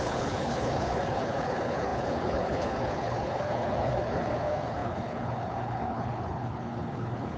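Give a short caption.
N700S Shinkansen train pulling out and accelerating past.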